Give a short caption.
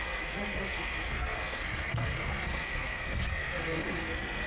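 Steady hiss of pressurized gas flowing through an argon regulator and fill line during a Halotron I transfer.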